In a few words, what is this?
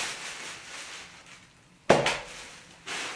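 staple gun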